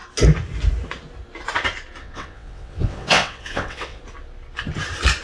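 A few sharp clicks and light taps, irregularly spaced, with a dull low thump about half a second in, from small computer parts and tools being handled off to the side.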